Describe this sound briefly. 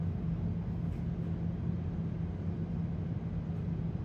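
Steady low machine hum, like an appliance running in the room, with a few faint clicks.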